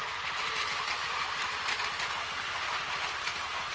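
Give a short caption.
Battery-powered Plarail toy trains running on plastic track: a steady whir of small electric motors and gears with light clicking from the wheels on the track.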